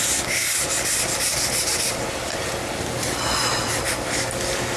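Pencil scratching across sketchpad paper in quick drawing strokes, faint, the strokes densest in the first couple of seconds.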